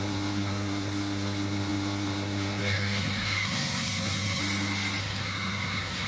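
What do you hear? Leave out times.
Belt grinder running with a steady motor hum while a steel shashka (Caucasian sabre) blade is ground against the abrasive belt to open its edge, with a grinding hiss.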